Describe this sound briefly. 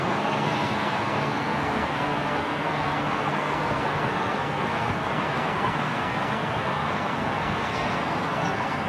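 Distant jet noise from a Boeing 747-400's four engines at takeoff power during its takeoff roll: a steady, even rush of engine noise that holds level throughout.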